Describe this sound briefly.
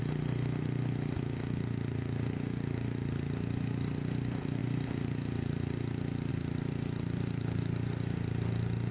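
A 1970 Sears Craftsman 8-horsepower snowblower engine running steadily under load as the machine clears snow, its carburettor freshly rebuilt.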